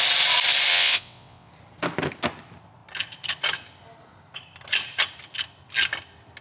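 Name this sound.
cordless ratchet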